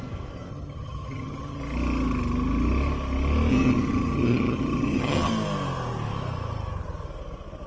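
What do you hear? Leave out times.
Motorcycle engines on a dirt off-road track, revving up and down in repeated surges.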